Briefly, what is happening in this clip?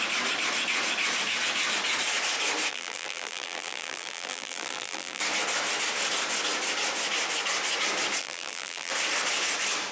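Hand block sanding of cured Evercoat aluminum body filler with 100-grit paper on a DuraBlock, in fast, even back-and-forth strokes, leveling the filler.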